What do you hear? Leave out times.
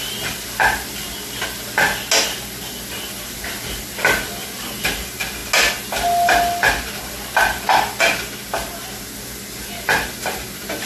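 Minced beef sizzling in a stainless steel skillet while a wooden spoon stirs, scrapes and taps against the pan, mashing the meat into small pieces.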